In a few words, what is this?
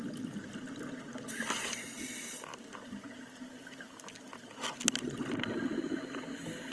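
diver bubbles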